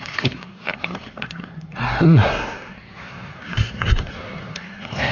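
Scattered clicks and knocks from handling the landed fish and gear on the ice. About two seconds in comes a short, loud vocal grunt whose pitch rises and falls, and a low thud follows near the four-second mark.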